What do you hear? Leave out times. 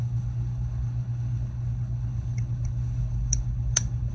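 Ontario Carter Prime folding knife being worked on.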